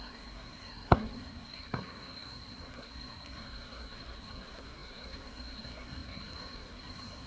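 A steady, high-pitched insect trill, with two sharp knocks a little over a second in and at about two seconds, the first louder.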